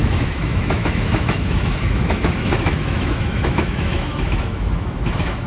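103 series electric train running, a steady rumble with irregular sharp clacks of the wheels over rail joints.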